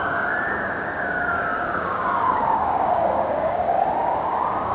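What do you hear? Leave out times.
An emergency vehicle's siren wailing.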